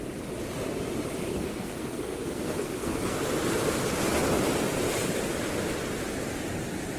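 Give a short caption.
Surf washing onto the shore, swelling and easing in several surges, with wind buffeting the microphone.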